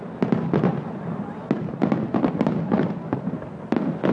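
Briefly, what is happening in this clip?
Fireworks display.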